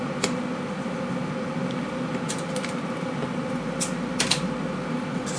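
Scattered light clicks and ticks from flower stems being handled, trimmed and pushed into an arrangement, over a steady room hum.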